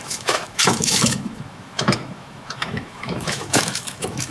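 Irregular metal clanks, knocks and scraping as a small camper trailer's tongue jack and frame stands are handled and cranked by hand, the loudest knocks about a second in.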